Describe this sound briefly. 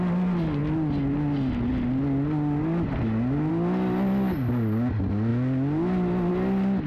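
Can-Am Maverick X3 side-by-side's three-cylinder engine at racing throttle, heard from the car itself.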